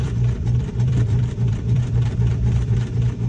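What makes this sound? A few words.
sewing machine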